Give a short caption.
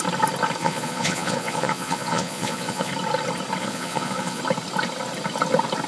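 Thin stream of tap water trickling from a kitchen faucet into a stainless-steel sink while a cat drinks from it, with small irregular ticks over the steady running water.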